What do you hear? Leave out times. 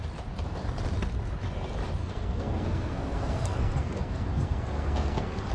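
Skate wheels rolling over asphalt in a steady low rumble, with scattered light clicks and wind rushing over the microphone.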